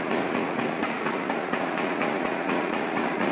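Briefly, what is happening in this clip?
Anyang 55 lb self-contained air power hammer striking a hot 1.5-inch square steel bar between flat dies in a rapid, steady run of blows, drawing the bar down to a taper.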